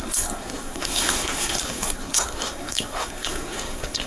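Someone chewing leaf-wrapped rice (ssambap) with crisp lettuce, a string of small crunches and clicks, the sharpest about a third of a second in. Light handling sounds of the spoon and leaves as a wrap is made mix in.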